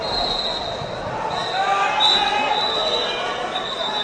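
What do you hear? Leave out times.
Echoing hall ambience of a wrestling tournament with many mats: overlapping voices of coaches and spectators, thuds on the mats, and several short high-pitched tones.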